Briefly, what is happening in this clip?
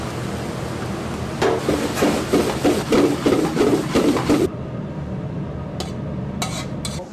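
A spatula stirring and scraping food in an aluminium wok over a gas flame: a sizzle.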